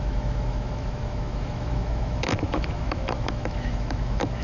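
Handling noise on a handheld camera's microphone over a steady low rumble: from about halfway, a run of sharp, irregular clicks and knocks, about three a second, the first one the loudest.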